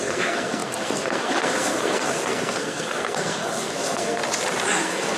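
Indistinct background talk from people around a wrestling mat in a gym, with a few sharp clicks, about one and three seconds in.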